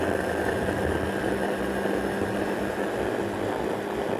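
Stick (hand) blender motor running steadily on its chopper bowl, blending a liquid marinade with chopped chilli: an even whirring with a steady hum and whine.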